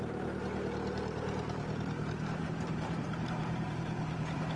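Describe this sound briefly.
Road rollers' engines running steadily while compacting fresh asphalt.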